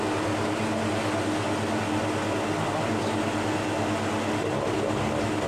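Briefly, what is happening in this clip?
Steady low machine hum made of several steady tones.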